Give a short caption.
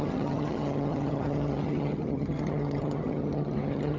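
Electric unicycle rolling over pavement.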